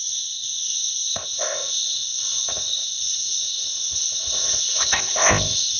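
A steady high-pitched chorus of insects, slowly growing louder, with a few short knocks, the loudest about five seconds in.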